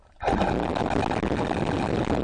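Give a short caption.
Slow, heavy breathing of the swimmer holding the camera, heard underwater through a breathing tube. Each breath cycle has a rough rushing exhale and an inhale with a steady whistling note, with a short lull between them. About two cycles are heard.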